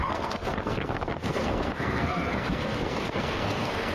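Giant Dipper wooden roller coaster train rattling and clattering along its wooden track at speed, with wind rushing over the microphone. Riders let out two yells, one just after the start and one about two seconds in.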